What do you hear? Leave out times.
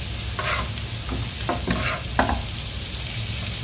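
Steaks frying in butter in a frying pan, a steady sizzle throughout. Scattered sharp clicks and knocks come from the pan and the meat being handled.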